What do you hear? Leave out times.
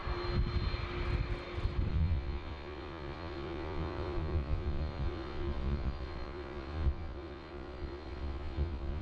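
Airbus A330-200's twin Rolls-Royce Trent 700 turbofans running at taxi power as the airliner taxis slowly past.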